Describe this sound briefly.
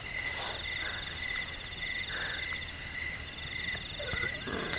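Night chorus of crickets and other insects: several rapidly pulsing chirps at different pitches that keep going steadily.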